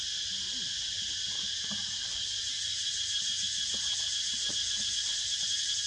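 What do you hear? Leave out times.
A steady, high-pitched insect chorus: a dense shrill buzzing that holds at one level, with faint scattered ticks beneath it.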